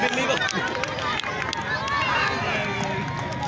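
Crowd of spectators shouting and talking at once, many voices overlapping into a steady din.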